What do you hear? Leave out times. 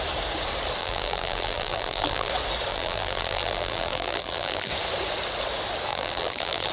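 Shallow river water running steadily over a riffle.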